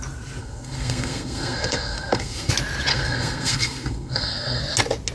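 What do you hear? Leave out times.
Plastic engine-bay cover being pressed back into place by hand: irregular clicks and knocks of the plastic panel and its clips seating.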